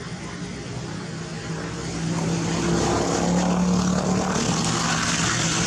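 A steady engine drone passing by, growing louder to its peak about three and a half seconds in and then easing off.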